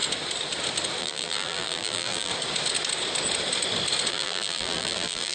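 Steady rushing noise of a moving bicycle ride, with wind and rubbing on a body-worn earpiece microphone, flecked with scattered small crackles.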